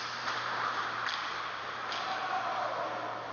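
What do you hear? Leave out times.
Ice hockey play heard from beside the goal: skates scraping on the ice and hockey sticks and puck clacking.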